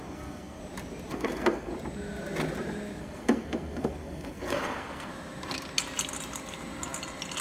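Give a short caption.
Irregular hard plastic clicks and knocks as black plastic clips are pressed and tapped onto the flanges of a plastic baluster mold to lock its sections together.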